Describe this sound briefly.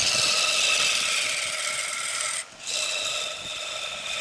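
A wood lathe turning a workpiece while a turning tool cuts the spinning wood with a steady scraping, rasping sound.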